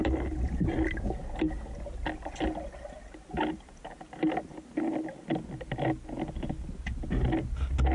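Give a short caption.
Underwater sound through a camera housing: a low rumble of moving water with many irregular clicks and knocks from the diver's speargun and gear.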